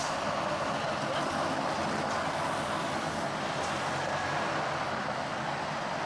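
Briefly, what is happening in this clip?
Steady city-street traffic from buses and cars running past.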